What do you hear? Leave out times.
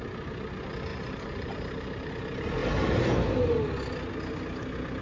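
2017 JCB 3CX backhoe loader's diesel engine starting and settling into a steady run.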